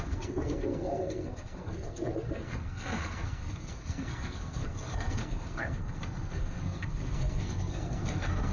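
Birmingham roller pigeons cooing in their nest boxes, with a few scattered clicks.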